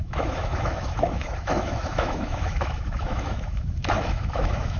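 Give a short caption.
Wind rumbling on the microphone.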